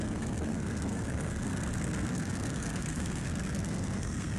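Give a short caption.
Many motorcycle engines running together in a slow procession, a steady loud rumble.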